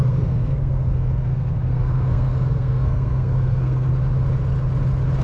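Tractor-trailer's diesel engine running steadily under way, a continuous low drone.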